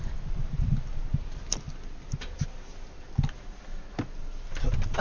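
Loose belongings that have fallen out of a van's cupboards clicking and knocking as they are shifted about: scattered light clicks and soft thuds, several a second at times, with a short rustle near the end.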